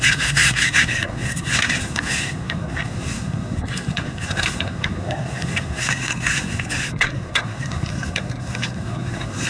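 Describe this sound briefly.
Plastic router case being handled and prised apart: irregular runs of scraping and rubbing with many sharp plastic clicks.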